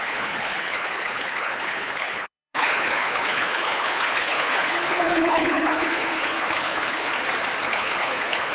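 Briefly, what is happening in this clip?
Audience applauding steadily.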